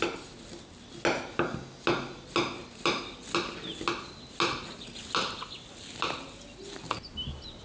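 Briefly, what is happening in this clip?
Knife cutting a sugar-crusted sponge cake on a ceramic plate, the blade clicking sharply against the plate with each downward push.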